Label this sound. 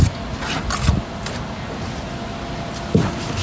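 trowel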